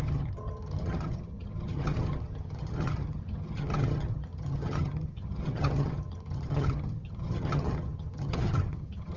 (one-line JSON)
{"title": "Le Bourg, Le Mage, France - Le mage - cloche de l'église", "date": "2020-02-20 10:00:00", "description": "Le Mage - département de l'Orne - Parc Naturel Régional du Perche\nMouvement manuel de la 2nd cloche\nRemerciement Cie AMA - Falaise", "latitude": "48.51", "longitude": "0.80", "altitude": "186", "timezone": "Europe/Paris"}